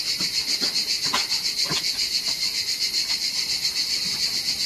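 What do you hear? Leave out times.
Insects chirring in a steady, high, fast-pulsing chorus.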